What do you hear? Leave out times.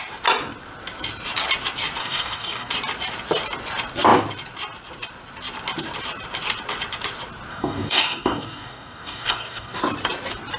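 A small metal wrench clinking and tapping against the bolts and steel brake cover of a VéloSolex moped's front brake as the cover is worked loose: irregular metallic clicks and clinks, a few sharper than the rest.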